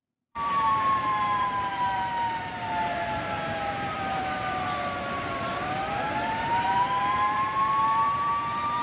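Warning siren wailing, starting about half a second in, its pitch sliding slowly down and then rising back up, over a steady rush of water pouring through open dam floodgates.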